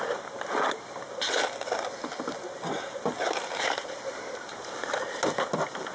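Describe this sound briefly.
Scattered light clicks and rustles as the plastic heater blower housing and fan wheel are handled.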